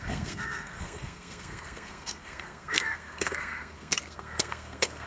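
Crows cawing a few times, the two loudest calls close together past the middle, with several sharp clicks in between.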